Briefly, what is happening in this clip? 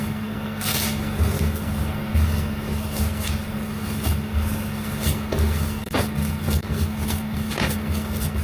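Hands kneading and pressing sticky oat bread dough on a countertop.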